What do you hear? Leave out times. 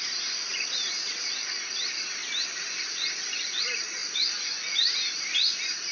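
Morning chorus of many small birds chirping over a steady, high, pulsing insect trill.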